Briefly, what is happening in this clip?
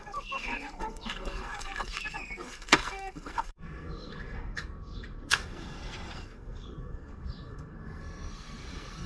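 Chickens clucking as a flock feeds.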